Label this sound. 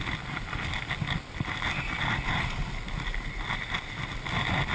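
fishing reel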